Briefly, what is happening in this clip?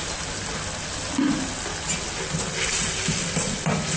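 Tomato-onion masala sizzling in a metal kadai as a slotted steel ladle stirs it, with scattered scrapes and knocks of the ladle against the pan. The paste is being sautéed until the tomatoes soften.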